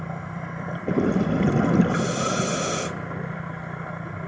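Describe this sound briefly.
Scuba diver breathing through a regulator underwater.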